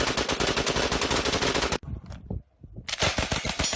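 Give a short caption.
Gunfire from several different firearms, cut together.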